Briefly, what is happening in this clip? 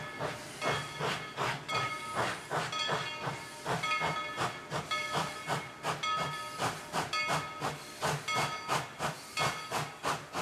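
Tweetsie Railroad No. 190, a narrow-gauge steam locomotive, working under steam: a steady rhythm of exhaust chuffs over hissing steam.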